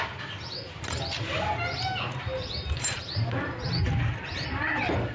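A few sharp clicks of thin wooden sticks knocking on a tiled floor, the loudest about a second in, while small birds chirp over and over in the background.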